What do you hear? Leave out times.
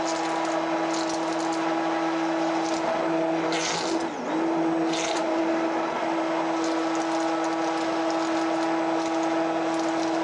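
Electric immersion blender running steadily at a constant high whine, its blade churning thick hot-process soap batter in a plastic bowl.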